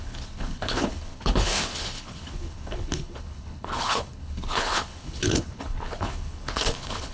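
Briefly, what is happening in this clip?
A sealed Bowman's Best trading-card box being torn open by hand: its wrapping crinkling and the cardboard ripping, in a long run of irregular sharp crackles and tears.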